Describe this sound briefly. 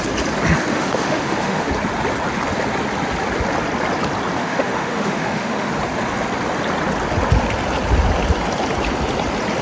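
Small spring creek running steadily over a gravel bed.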